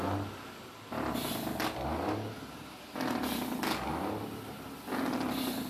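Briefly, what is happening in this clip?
ERF lorry tractor unit's diesel engine revving in about four surges as it drives past.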